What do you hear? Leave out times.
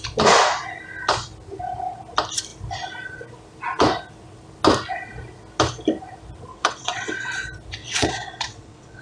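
A small knife cutting a block of butter into pieces on its paper wrapper: irregular sharp clicks and taps as the blade presses through and meets the counter.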